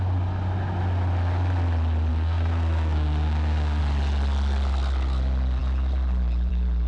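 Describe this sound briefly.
Hino dump truck's diesel engine running loud as the truck drives past on a dirt haul road, its engine note dropping in pitch as it goes by.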